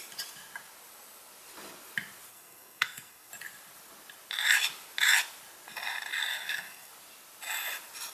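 A tiny knife blade scraping across a small wooden cutting board, sweeping chopped onion off into a small metal bowl in several short strokes, the two loudest about halfway through. A few light ticks come before them as the little metal bowl is set down.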